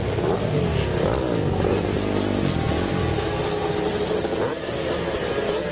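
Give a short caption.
A row of vintage two-stroke motocross bikes running together, several engines at once, their pitches wavering up and down as riders blip the throttles.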